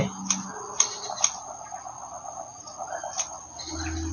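Scissors snipping lime leaves: three sharp snips about half a second apart around a second in, and one more near the end. A steady chorus of crickets runs underneath.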